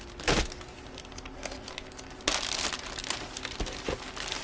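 Clear plastic bag crinkling and rustling as a bagged jersey is handled: a short louder rustle just under half a second in, then a longer stretch of crinkling a little past the middle.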